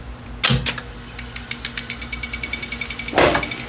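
TEAC A-4300 reel-to-reel tape deck's transport: a loud mechanical clunk about half a second in, then a steady run of rapid ticking, about nine a second, and another loud clunk near the end.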